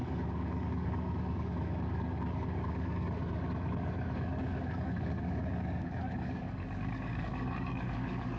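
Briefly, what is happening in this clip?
Pontiac Trans Am's V8 running steadily through its quad exhaust.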